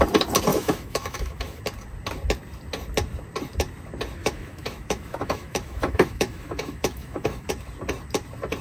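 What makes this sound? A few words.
hand pump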